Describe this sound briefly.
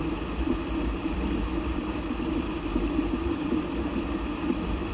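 Steady rushing of a mountain river running over rocks, a continuous low roar with no breaks.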